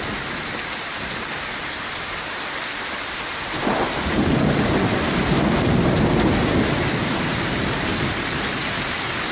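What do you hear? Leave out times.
Steady rain with rolling thunder.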